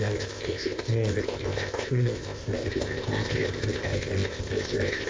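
Garden water fountain running, with water trickling and bubbling steadily.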